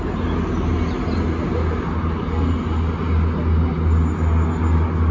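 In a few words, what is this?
wind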